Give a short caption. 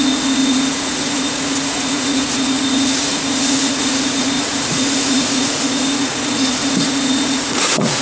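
A faint, steady hum held at one pitch.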